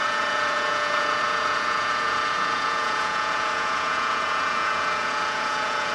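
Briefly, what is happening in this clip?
Samstar 40 x 160 engine lathe running under power from its apron controls: a steady machine whine with a strong high tone.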